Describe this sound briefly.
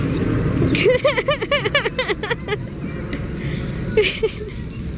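Steady rushing outdoor noise with a low rumble, broken by a few short voice sounds.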